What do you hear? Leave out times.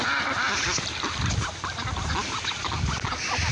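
A large flock of domestic ducks quacking in bursts of repeated calls.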